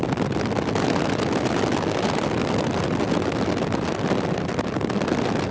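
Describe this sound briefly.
Steady road and wind noise of a car driving at highway speed, heard from inside the cabin.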